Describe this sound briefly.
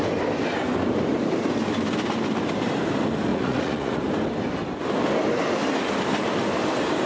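Double-stack container well cars of a freight train rolling past, a steady loud noise of steel wheels on rail.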